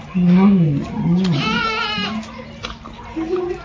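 A goat bleating: one wavering call about one and a half seconds in.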